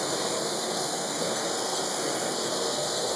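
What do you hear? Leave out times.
Glassblower's torch flame hissing steadily while a glass piece is turned in it to preheat a ring seal.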